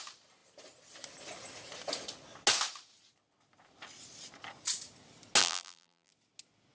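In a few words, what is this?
gunshot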